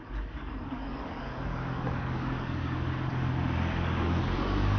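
A car approaching and passing, its engine hum and tyre noise growing steadily louder.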